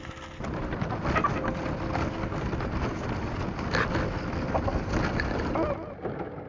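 Thin bamboo strips rustling and clicking against each other as hands weave and bend them into a basket, starting about half a second in and stopping about five and a half seconds in.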